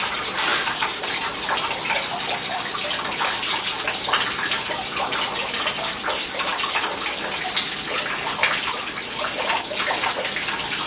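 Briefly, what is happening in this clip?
Indoor rock-wall water fountain: a thin stream of water pouring from a ceramic pot into a shallow pool, with water trickling down the rocks, making a steady splashing.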